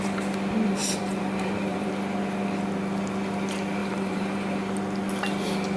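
Soft squishing of fingers pressing cooked rice and pulling at roast chicken, over a steady low hum. Near the end comes a sudden loud cough.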